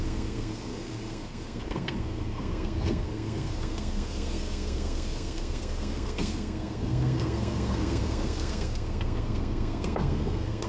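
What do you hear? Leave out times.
Ford F-150 pickup's engine running as the truck is manoeuvred at low speed, with a few sharp knocks along the way.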